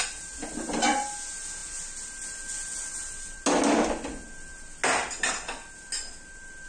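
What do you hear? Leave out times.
Metal utensils clinking and scraping against grill pans and a bowl while pancakes are cooked.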